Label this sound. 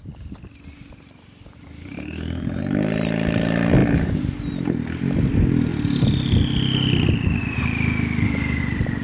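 car exhaust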